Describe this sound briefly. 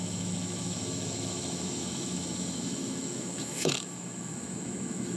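Arrows shot from a longbow striking a foam-board target, each a single sharp thwack.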